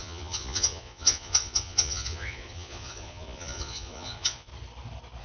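Scattered light metallic clicks and scrapes of an engine oil dipstick being drawn from its tube to check the newly filled oil level, with the engine not running, over a low steady rumble.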